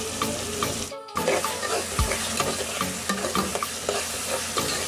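Chopped onions and green chillies sizzling as they fry in oil in a metal pot, with a spatula stirring and scraping against the pot in many short clicks and taps. The sizzle cuts out for a moment a little under one and a half seconds in.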